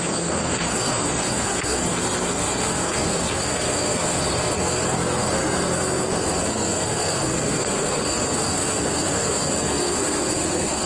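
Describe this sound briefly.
Insect chorus.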